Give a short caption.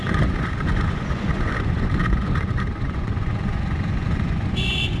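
Motorcycle riding at speed: wind buffeting the microphone over the running engine.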